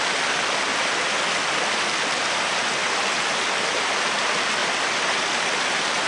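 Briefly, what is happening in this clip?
Rushing stream.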